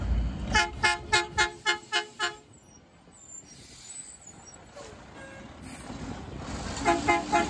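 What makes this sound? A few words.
air horn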